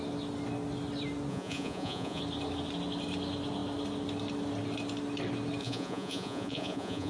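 Light metallic clicks and clinks of a tool on the idler pulley's 10 mm bolt as it is worked loose, with a few sharper clicks in the second half, over a steady low hum.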